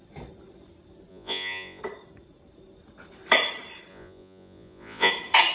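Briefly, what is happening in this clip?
Kitchen knife slicing strawberries on a ceramic plate.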